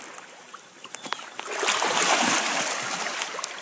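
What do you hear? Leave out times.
Lake water splashing and sloshing as a dog swims close by, with many small splashes.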